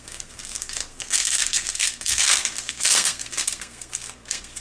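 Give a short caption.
Foil trading-card pack wrappers being torn open and crinkled by hands in nitrile gloves, in irregular crackling bursts.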